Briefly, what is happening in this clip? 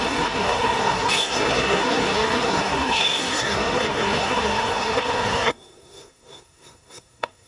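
Table saw running with a steady whine while plywood drawer parts are crosscut on a sled.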